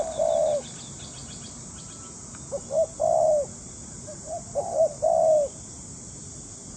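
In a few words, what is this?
dove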